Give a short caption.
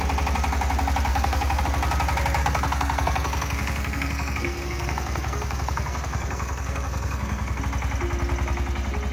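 Rossel mini tractor's engine running steadily, with a rapid, even clatter.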